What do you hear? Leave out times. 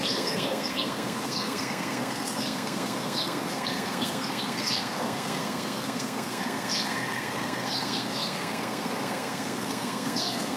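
Steady rain with small birds chirping over it.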